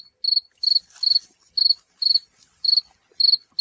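A cricket chirping, short high chirps at a steady pace of about two a second.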